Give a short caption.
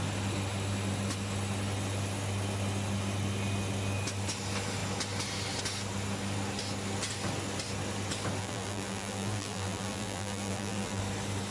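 Factory machinery running with a steady low hum and a constant noise bed, with faint scattered ticks.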